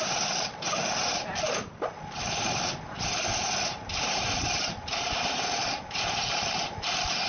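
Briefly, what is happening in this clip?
Wood lathe spinning a wood blank while a hand-held gouge cuts into it, a steady hum under a rough tearing hiss as shavings peel off.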